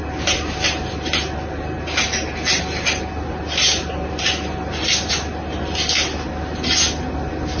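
Kitchen knife slicing a green bell pepper held in the hand, cutting pieces off into the pot: a string of faint, short, crisp cuts, irregular, about two a second.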